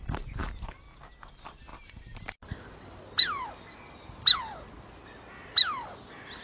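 Soft clicking and rustling, then a short, sharp animal call that falls steeply in pitch, repeated four times about every second and a quarter.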